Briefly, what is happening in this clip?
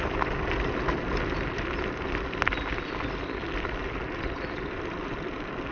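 Techlife X7S electric scooter riding over a rough trail: steady tyre and wind noise on the action camera's microphone.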